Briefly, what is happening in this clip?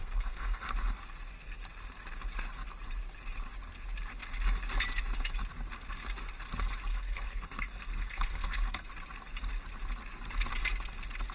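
Mountain bike descending a rocky, loose dirt trail, heard from a helmet-mounted GoPro: a steady rush of wind on the camera with a low rumble, and tyres crunching and rattling over gravel and stones, with many small knocks from the bike.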